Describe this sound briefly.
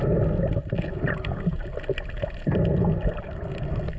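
Water noise on a diver's camera.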